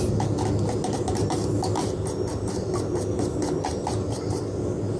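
A small metal spoon clicking against the inside of a thin plastic cup as it stirs pH calibration buffer powder into water until it dissolves. The clicks are faint and irregular, a few a second.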